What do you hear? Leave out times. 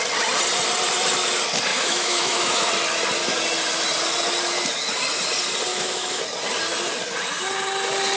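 Electric motor of a radio-controlled off-road truck whining as it drives over snow and mud, its pitch rising and falling with the throttle, over a steady hiss.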